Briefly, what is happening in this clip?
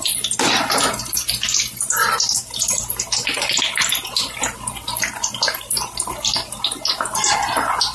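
Eggplant slices frying in hot oil: an irregular sizzle with crackles and pops of spitting oil, and a few louder knocks and scrapes of a metal slotted spoon against the pan as slices are lifted out.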